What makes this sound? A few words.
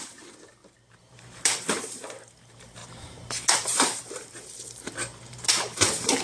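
machete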